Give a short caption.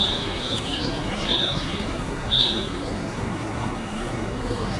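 A bird calling outdoors.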